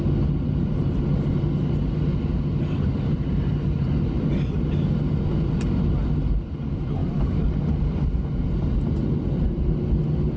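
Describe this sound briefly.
Cabin noise of a Boeing 737-900 taxiing, with its CFM56-7B jet engines running at low taxi power.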